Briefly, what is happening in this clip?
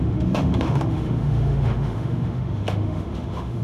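Bubble wrap and a plastic mailer being handled and slit open with a snap-off utility knife.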